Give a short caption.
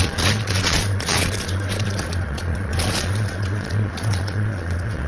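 Clear plastic packaging bag crinkling and crackling in irregular bursts as the fleece hood is handled on it, over a steady low hum.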